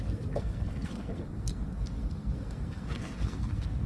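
Wind rumbling on the microphone, with a few faint scattered clicks.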